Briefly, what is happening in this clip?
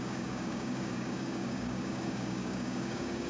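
JCB backhoe loader's diesel engine running steadily at a constant speed while the machine digs, a continuous low engine note with no break.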